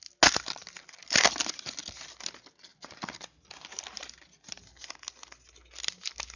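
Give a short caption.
Foil wrappers of football card packs crinkling and tearing as they are ripped open and handled, a run of sharp crackles with a few louder snaps.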